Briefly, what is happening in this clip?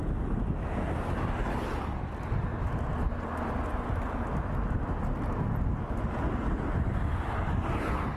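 Wind rushing over the microphone and the tyre rumble of a mountain bike riding over cracked, patched asphalt.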